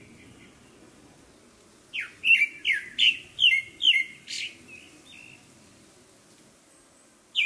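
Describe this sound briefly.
Grey-backed thrush singing.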